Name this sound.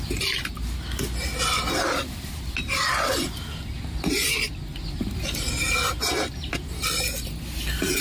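stirring pot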